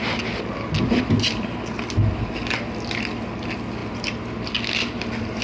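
Close-up eating sounds: people chewing and crunching fresh lettuce leaves and cucumber slices, with wet mouth noises and scattered crisp crackles. Two dull thumps come about a half and one and a half seconds in.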